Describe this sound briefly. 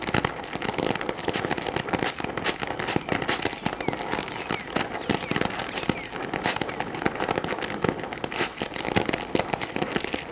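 Gas brazing torch flame playing steadily on cast iron, with a dense crackling throughout, while the part is preheated toward brazing temperature.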